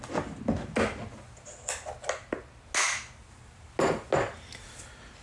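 Several separate sharp clicks and taps of small hard objects being handled, spread over about four seconds, the loudest about two and a half seconds in.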